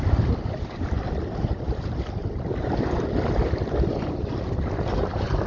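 Strong wind buffeting the microphone over choppy water splashing against a plastic kayak hull as it pushes through the waves under power.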